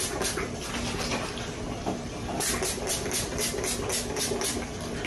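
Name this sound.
spray bottle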